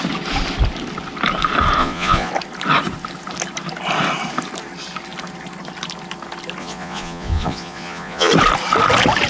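Light knocks and rustling of handling a just-caught Murray cod and gear aboard a fishing kayak, with a louder burst of noise near the end.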